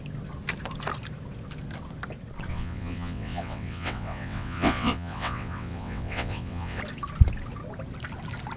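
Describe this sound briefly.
Small waves lapping and trickling against the hull of a wooden outrigger canoe, over a low steady rumble, with scattered small knocks and clicks.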